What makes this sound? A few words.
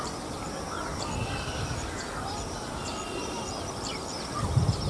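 birds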